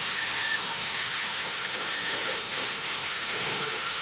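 Electric drill running at a steady speed, its spinning attachment scrubbing rust off the car's steel body panel with a loud, even hiss over the motor's hum.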